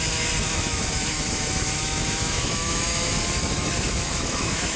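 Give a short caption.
Two-stroke racing kart engine at high revs, heard onboard over wind rush.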